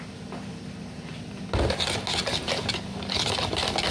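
A wire whisk beating a flour-and-milk batter in a plastic bowl: a thump about two seconds in, then quick, rapid clicking and scraping strokes.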